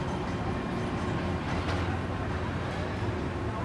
neoscenes: state fair circle ride
Pueblo, CO, USA, 29 August 2011